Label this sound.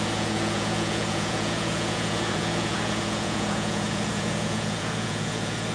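tractor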